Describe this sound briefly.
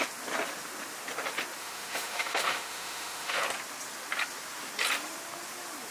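Folding camp table with a wooden top and metal legs being unfolded and set down on gravel: a string of separate clacks and knocks, about half a dozen.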